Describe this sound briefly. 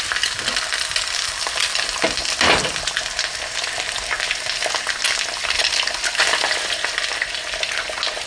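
An egg frying in a nonstick skillet on an electric coil stove.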